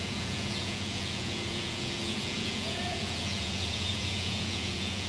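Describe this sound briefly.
Core board paper machine's dryer section running: a steady, loud industrial drone with a deep hum and a steadier, higher tone that comes and goes.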